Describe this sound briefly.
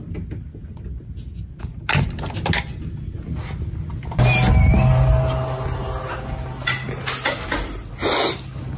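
Battery-powered RLS (Klauke) press tool running through a press cycle, crimping an RLS press fitting onto copper refrigerant line.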